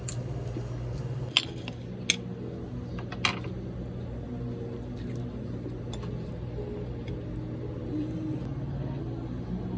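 Steady low hum of room tone, broken by three sharp clicks or knocks around one and a half, two and three and a half seconds in, with a few fainter ticks later.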